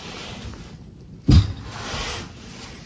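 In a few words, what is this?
glass bottle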